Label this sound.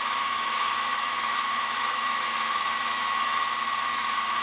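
milling machine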